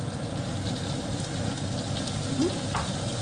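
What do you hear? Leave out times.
Onions sizzling in a hot non-stick frying pan, a steady frying hiss.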